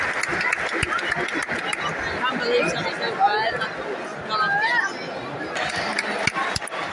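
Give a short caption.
Stadium football crowd chanting and singing, many voices together over a general roar.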